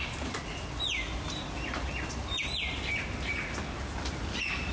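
Birds calling: short whistled notes that slide down in pitch, repeated every second or so, over a low steady hum, with a couple of faint clicks.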